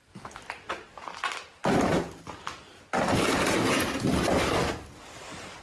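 Cardboard boxes and packaging being shifted and rummaged through by hand: a few light knocks, then two loud stretches of crinkling, crackling and scraping, the second one longer.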